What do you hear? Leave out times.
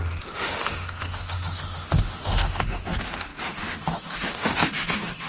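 Fillet knife sliding along a bullhead catfish's backbone toward the tail, a run of small clicks and crackles as the blade passes over the bones.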